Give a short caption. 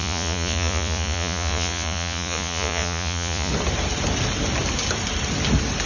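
Steady rain pattering.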